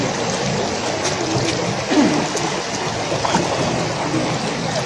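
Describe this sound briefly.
Steady soft rushing of river water flowing over a shallow riffle.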